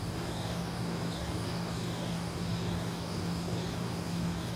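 Steady hum of water-treatment plant machinery with an even rushing hiss, unchanging throughout.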